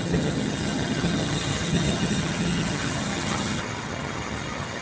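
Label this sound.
thunder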